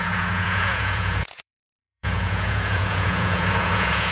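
Norfolk Southern diesel locomotive hauling a freight train past at close range: a steady diesel engine drone under loud wheel and rail noise. The sound cuts out for about half a second a little after a second in, then resumes the same.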